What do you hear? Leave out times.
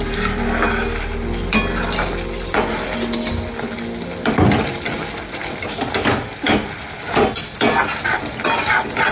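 A perforated steel ladle stirring thick tomato thokku in an aluminium kadai, scraping and knocking against the pan, with a soft sizzle from the paste cooking in oil.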